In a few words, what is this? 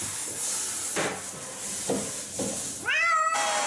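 hair dryer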